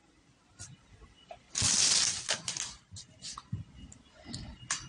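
Brown pattern paper rustling under the hands as a tape measure is positioned on it: one short, loud rustle about two seconds in, then a few faint taps and ticks.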